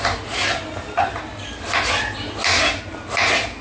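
Irregular light knocks and clicks of kitchen items being handled, about one every half second to second, the loudest about two and a half seconds in.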